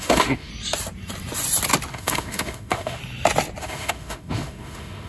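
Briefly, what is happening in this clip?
Cardboard toy box being handled close to the microphone and moved on a metal pegboard hook.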